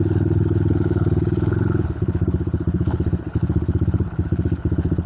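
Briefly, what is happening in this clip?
Motorcycle engine running as the bike is ridden over a rough dirt and gravel road. The engine note swells several times, and there are rattles and knocks from the bumps.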